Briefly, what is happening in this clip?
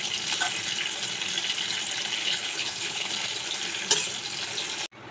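Spice-marinated fish pieces sizzling and crackling in hot oil in a wok.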